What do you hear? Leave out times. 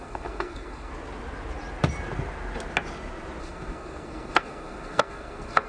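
Kitchen knife dicing a peeled potato on a wooden cutting board: sharp knocks as the blade strikes the board.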